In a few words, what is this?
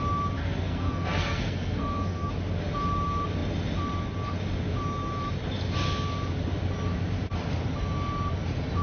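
backup alarm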